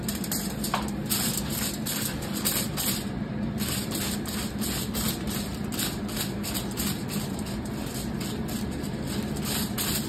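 Hair-colour tint brush and tail comb working hair on aluminium foil: quick soft swishing and rustling strokes, about three or four a second, over a steady low room hum.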